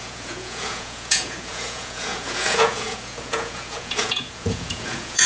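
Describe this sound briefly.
Bolts, nuts and hand tools clinking and scraping, metal on metal, in scattered short knocks.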